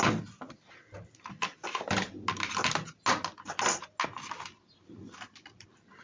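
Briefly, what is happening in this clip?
Handling noise of wires and plastic plug connections being worked on a tabletop.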